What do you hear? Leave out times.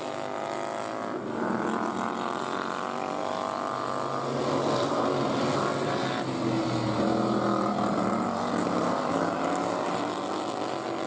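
Several racing lawn mower engines revving and easing off as the mowers lap a dirt oval, their pitches overlapping and rising and falling.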